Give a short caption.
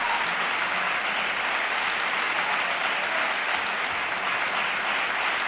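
Audience applauding: dense, even clapping that keeps up at a steady level without a break.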